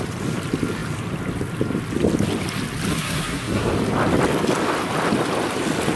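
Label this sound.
wind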